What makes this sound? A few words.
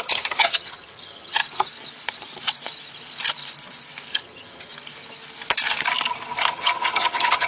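ratchet wrench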